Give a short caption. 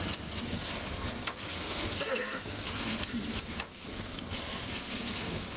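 Heavy rain hitting a car's windshield, with road noise, heard from inside the moving car: a loud steady hiss that dips briefly a few times.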